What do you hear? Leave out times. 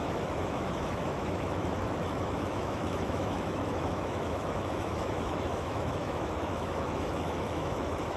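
Yuba River water rushing steadily over the rocks of a riffle at the bank.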